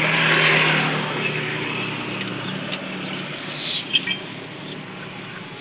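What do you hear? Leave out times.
Work under a car at the bolts of the underbody splash shield: a few sharp metallic clinks of bolts and tools against a steady low hum.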